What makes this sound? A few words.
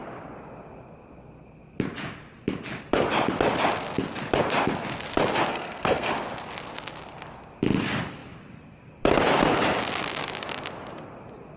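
firework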